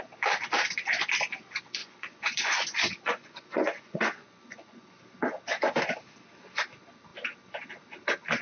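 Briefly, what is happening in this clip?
Cardboard trading-card hobby box being torn open and broken down by hand.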